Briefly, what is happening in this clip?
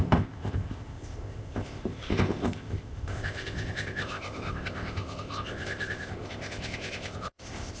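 Eating sounds with a fork.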